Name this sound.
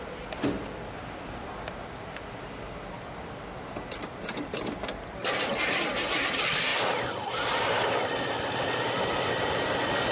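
car engine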